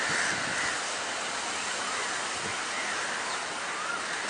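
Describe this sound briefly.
Crows cawing in a run of harsh, repeated calls over a steady background noise, with a few thin bird chirps in the later part.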